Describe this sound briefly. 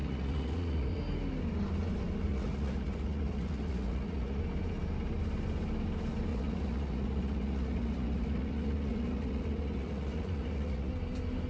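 Cabin sound of an Alexander Dennis Enviro 200 MMC single-decker bus under way.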